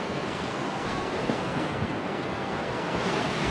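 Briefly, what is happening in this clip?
Flood-high whitewater rapids rushing steadily around a solo canoe running them, with paddle strokes splashing and a few sharp knocks.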